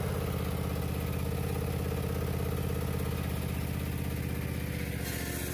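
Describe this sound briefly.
John Deere Z335E zero-turn mower engine running steadily through a makeshift upright exhaust as the mower is driven around.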